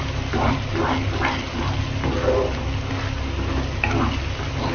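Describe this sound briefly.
A spatula stirring and scraping a thick onion-tomato masala in a frying pan as spice powders are mixed in, with scattered short scrapes over a steady low sizzle of frying.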